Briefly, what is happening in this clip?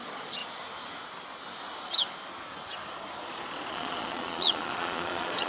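A small bird calling.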